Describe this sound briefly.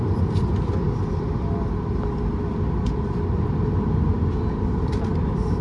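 Cabin noise of a Boeing 737 MAX 8 taxiing: the CFM LEAP-1B engines running at low taxi thrust, a steady hum with a steady high whine over it, heard from inside the cabin.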